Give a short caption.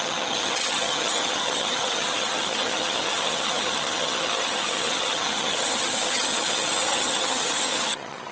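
TIG welding arc on stainless steel tubing, a steady hiss with a faint steady tone.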